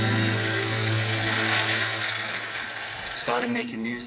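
Live keyboard, electric guitar and bass guitar holding a sustained chord that slowly fades, under a steady wash of noise; a man's voice starts speaking about half a second before the end.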